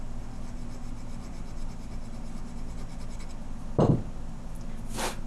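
Hand file rubbing lightly across soft solder wire in quick, faint, even strokes, squaring off its ends. About three and a half seconds in comes a single sharp thump, then a brief clatter near the end.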